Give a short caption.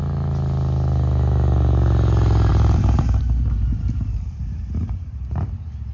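Royal Enfield Super Meteor 650's parallel-twin engine through a Rhino Racing aftermarket exhaust in a flyby.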